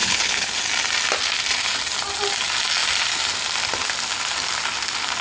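Freshly added mustard greens frying in hot fat in a wok: a steady sizzling hiss, with a few sharp clicks against the pan.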